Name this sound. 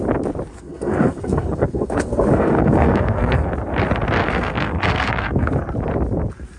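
wind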